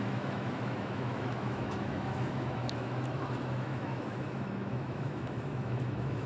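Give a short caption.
Loud, steady subway-station hum and rumble with a low drone, from a stopped train and the station around it.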